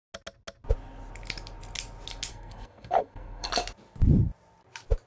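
Scattered sharp clicks and taps of a plastic battery holder and AAA batteries being handled, with a short low thud a little past the middle.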